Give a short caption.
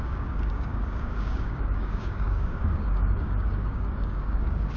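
Fixed-blade bushcraft knife whittling wood.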